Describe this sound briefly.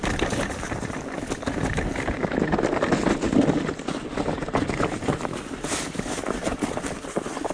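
Electric mountain bike ridden along a rough, stony trail: tyres rolling over stones and gravel and the bike rattling over the bumps, a steady noisy rush dotted with many small knocks.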